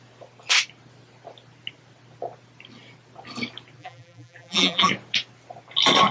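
A person drinking water from a plastic bottle: swallowing gulps and water sloshing in the bottle. A few short, separate sounds come first, then a denser run of them in the second half.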